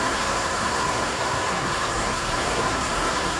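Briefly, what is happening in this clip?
Motor and propeller of a radio-controlled FPV model airplane heard through its onboard camera: a steady whine over a loud rush of wind.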